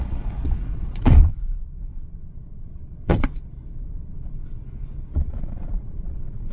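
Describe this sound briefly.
Steady low rumble of a running vehicle engine.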